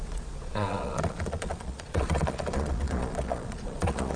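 Computer keyboard typing: a quick run of keystrokes about two seconds in and a few more near the end.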